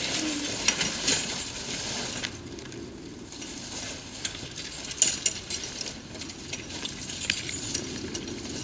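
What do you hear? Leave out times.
Dry leaves and brush crackling and rustling close to the microphone, with scattered sharp clicks.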